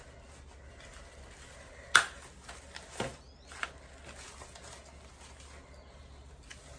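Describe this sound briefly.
Wire snips cutting through the wire-cored stems of silk hydrangea flowers.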